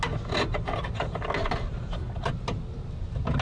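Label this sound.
bolt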